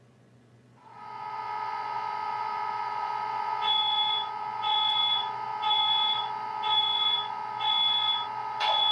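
Sound decoder in an O scale brass SD70 model diesel locomotive playing an engine start-up sequence through its speaker. A steady electric whine comes on about a second in, five high beeps follow about once a second, and then a loud rush of noise as the prime mover starts.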